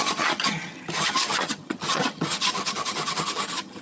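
Quick, irregular strokes of a hand tool scraping soaked old flooring residue off the floor. The strokes ease off and go quieter near the end.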